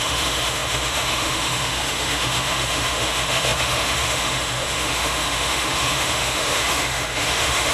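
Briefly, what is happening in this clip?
Electric mixer running steadily as it beats cake batter in a glass bowl.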